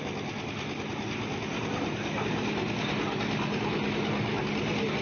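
Engine of a concrete mixer running steadily with a rapid, even beat, driving the turning mixer drum.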